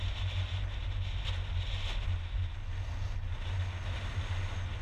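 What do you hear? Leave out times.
A car driving steadily at road speed: a continuous low rumble of engine and tyres, with wind noise over it.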